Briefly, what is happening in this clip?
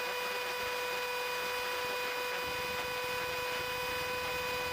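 Cessna 150's four-cylinder Continental O-200 engine and propeller droning steadily at cruise power, heard inside the cockpit as an even hum with a fixed pitch.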